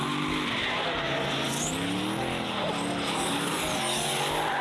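Turbocharged Nissan 350Z drift car sliding through a corner, its engine revs rising and falling over and over as the rear tyres scrub and squeal across the track.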